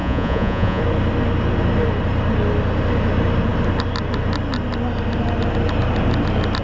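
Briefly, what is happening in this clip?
Volvo FH12 440's 12-litre straight-six diesel idling steadily.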